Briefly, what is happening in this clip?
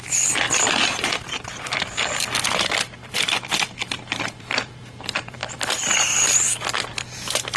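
Toy trains clicking and clattering on plastic toy track as they are pushed, lifted and set down by hand, with many small knocks.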